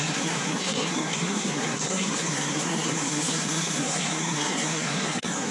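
Breaded whiting goujons frying in hot oil in a frying pan: a steady sizzle dotted with small crackles and pops.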